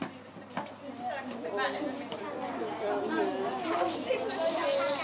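A group of schoolchildren chattering, many voices overlapping, with a couple of sharp claps early on and a long hiss near the end.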